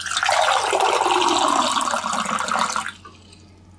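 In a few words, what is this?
water tap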